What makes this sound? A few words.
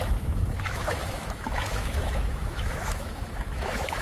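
waves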